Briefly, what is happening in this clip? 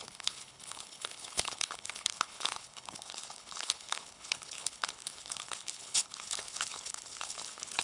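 Packaging around a brush being crinkled and handled: a continuous run of dense, irregular crackles.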